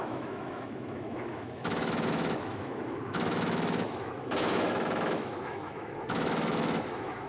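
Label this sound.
aircraft cannon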